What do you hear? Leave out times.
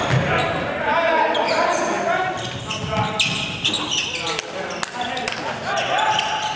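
Basketball game in a gym: the ball bouncing on the hardwood court amid players' voices calling out, all echoing in the large hall.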